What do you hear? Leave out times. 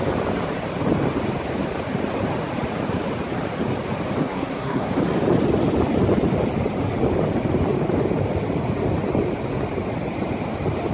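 Truckee River in flood: fast, brown, swollen water rushing and churning through standing waves, a steady loud rush with no break.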